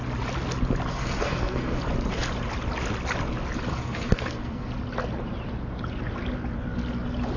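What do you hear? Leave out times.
Water sloshing and lapping around a person's legs as he wades slowly through a shallow river, with small irregular splashes over a steady low rumble.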